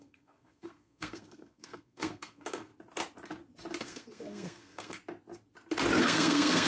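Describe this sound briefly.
Countertop blender puréeing dates soaked in milk. First a scatter of light clicks and knocks as the jug and lid are handled.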